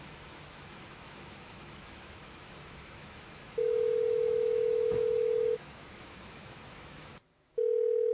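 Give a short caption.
Steady outdoor background noise.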